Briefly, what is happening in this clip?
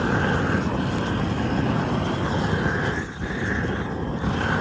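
Weed Dragon propane weed torch burning steadily, a loud rushing flame from the burner.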